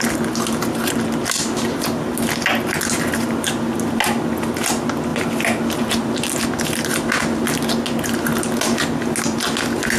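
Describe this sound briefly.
Glitter slime with pearl beads being squished, pressed and poked by fingers in a clear container, making irregular sticky clicks and pops over a faint steady hum.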